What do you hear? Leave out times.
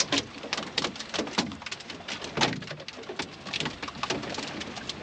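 Wind buffeting the microphone and sea water splashing around a small open fishing skiff, with frequent irregular knocks and splashes as mahi-mahi are hauled aboard by hand.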